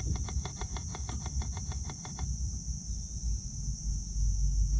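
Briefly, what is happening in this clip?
Steady, high-pitched chorus of insects, crickets or katydids, over a low rumble of wind and water on the microphone, with several short runs of rapid ticking.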